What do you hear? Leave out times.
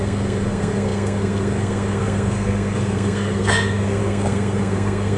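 Steady low electrical hum of a running motor.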